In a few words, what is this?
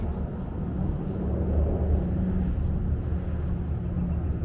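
engine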